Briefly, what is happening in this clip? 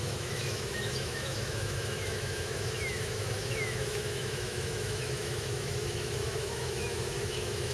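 Honeybees buzzing as a steady hum around an opened hive, agitated by the inspection, with a few light knocks as a frame is worked back into the box.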